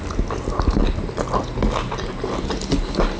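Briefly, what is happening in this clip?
Two people chewing and crunching mouthfuls of rice with fried chicken, tempeh and tofu, eaten by hand, with many irregular crisp crackles and wet chewing clicks.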